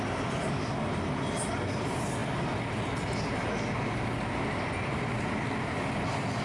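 Santiago Metro Line 3 train running between stations, heard from inside the car in a tunnel: a loud, steady rumble of the moving train.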